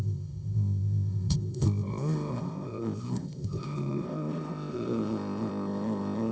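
Tuned 2016 Ford Focus ST's turbocharged 2.0-litre EcoBoost four-cylinder, with a catless downpipe and Roush cat-back exhaust, heard from inside the cabin under hard acceleration. The revs climb, drop sharply at an upshift about three seconds in, then climb again.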